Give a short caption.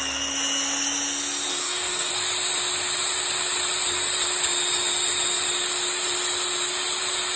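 Countertop blender motor running at full speed, blending onion, red pepper and garlic with oil and vinegar into a peri peri sauce.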